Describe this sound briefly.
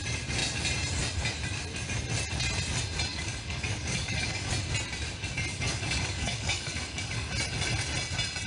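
Freight train's flatcars rolling past at steady speed: a continuous low rumble with wheels clattering over the rails.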